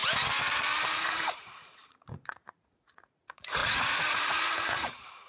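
Power drill-driver with a Phillips bit backing out the small screws that hold the brass filter housing on a dishwasher fill valve, in two runs of about a second and a half each with a pause between.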